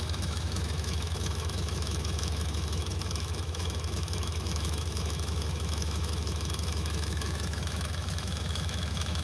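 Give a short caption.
Volkswagen Fusca (Beetle) air-cooled flat-four engine idling steadily and loudly, turning the accessory belt during a test run of a homemade belt tensioner for its retrofitted power-steering pump.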